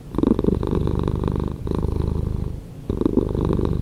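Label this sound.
cat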